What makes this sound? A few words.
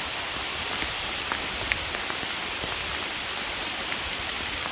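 rain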